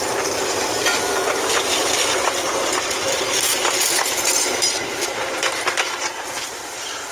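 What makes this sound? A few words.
train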